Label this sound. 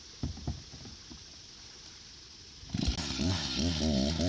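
chainsaw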